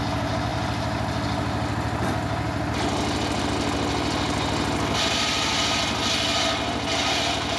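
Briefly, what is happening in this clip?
Home-built circular saw rig driven by a single-cylinder diesel engine, running steadily while timber is fed through the blade.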